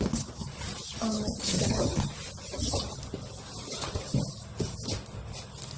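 Cardboard box flaps and paperback books being handled on a carpeted floor: rustling and scraping, with a few light knocks later on. A brief murmured vocal sound comes about a second in.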